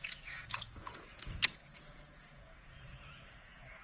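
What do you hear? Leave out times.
Water sloshing lightly against a plastic kayak hull over a low, steady rumble, with scattered sharp clicks and knocks from the fishing gear and boat.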